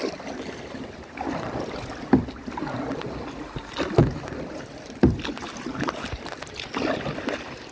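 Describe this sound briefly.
Kayak being paddled.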